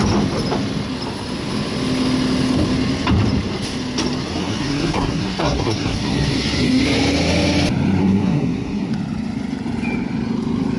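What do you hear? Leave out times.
Volvo FE side-loader garbage truck's diesel engine running, with rising hydraulic whines as the automated arm lifts and tips a wheelie bin, and sharp clunks from the arm and bin.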